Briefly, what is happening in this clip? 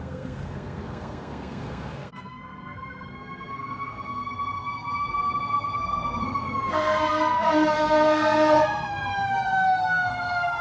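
Fire engine sirens passing close by: a slow falling wail.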